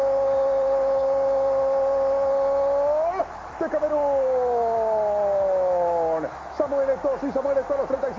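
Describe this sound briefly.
Spanish-language football commentator's goal call, shouted as a goal is scored.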